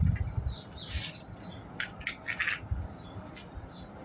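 Small birds chirping on and off, with a quick run of short chirps about two seconds in. A low rumble near the start.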